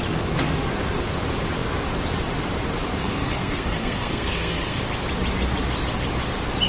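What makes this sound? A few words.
insects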